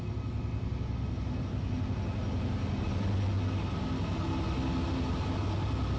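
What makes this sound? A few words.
diesel locomotive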